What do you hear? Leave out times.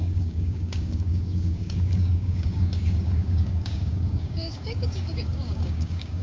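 Street traffic at a busy city intersection: a steady low rumble of car engines.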